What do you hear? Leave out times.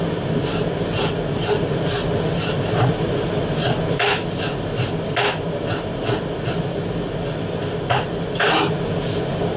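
Chicken adobo cooking in a lidded pan on a gas burner.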